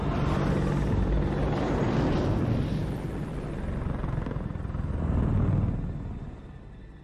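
Rushing, aircraft-like noise of a flying craft passing overhead. It swells twice, is loudest about five and a half seconds in, then dies away near the end.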